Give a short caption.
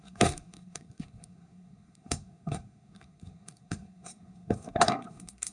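Plastic shrink wrap around a plastic candy egg being stabbed and torn open with a pointed tool: scattered sharp clicks and crackles of plastic.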